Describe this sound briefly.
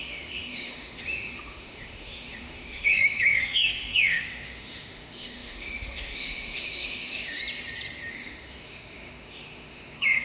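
Small birds chirping and twittering continuously.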